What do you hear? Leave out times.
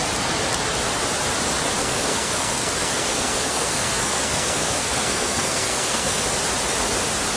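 Torrent of muddy floodwater rushing through a street: a loud, steady wash of noise with no breaks.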